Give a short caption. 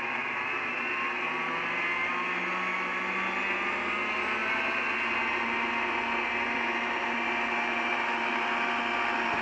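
Two planetary stand mixers whipping cooked egg whites and sugar into meringue with wire whisks, their motors whining steadily.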